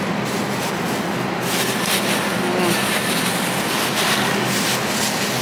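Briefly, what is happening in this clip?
Supermarket background noise.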